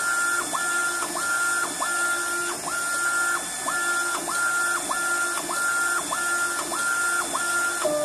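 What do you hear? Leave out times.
UV LED flatbed printer printing.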